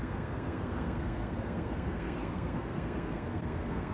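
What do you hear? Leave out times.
Indoor shopping mall ambience: a steady low rumble with faint, indistinct voices of people in the background.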